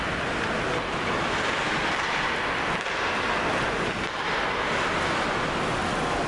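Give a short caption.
Ice hockey game sounds in an arena: a steady noisy hiss of the rink's ambience and skates on the ice, with a few brief clacks of sticks and puck.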